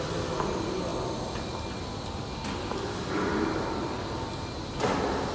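Factory hall ambience: a steady low rumble with faint steady whine tones, and a single knock about four and a half seconds in.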